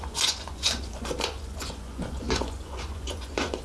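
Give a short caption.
Close-miked chewing and crunching of a deep-fried samosa's crisp pastry shell, in many short crackles.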